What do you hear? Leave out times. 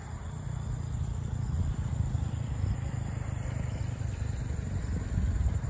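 Outdoor field ambience.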